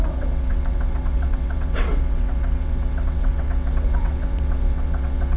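Steady electrical mains hum with faint, scattered small ticks, and one brief higher squeal about two seconds in.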